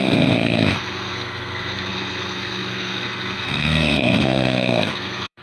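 A sleeping man snoring with his mouth open: two snores of about a second each, about three and a half seconds apart, the first the louder, over a steady low hum.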